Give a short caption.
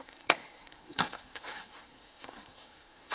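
Small sticks of firewood being chopped and split with a hand blade on a wooden pile: sharp, irregularly spaced chopping strikes, many of them.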